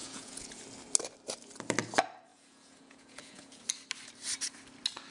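Hard plastic shell of a Magic 8 Ball being opened by hand: a run of sharp clicks and knocks, loudest about one and a half seconds in, as the halves are worked apart and set down on a wooden table, followed by a few softer taps.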